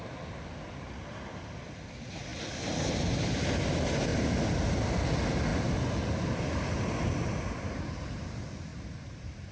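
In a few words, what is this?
ocean waves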